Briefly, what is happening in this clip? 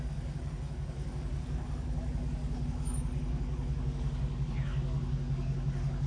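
Sports-car engines at walking pace.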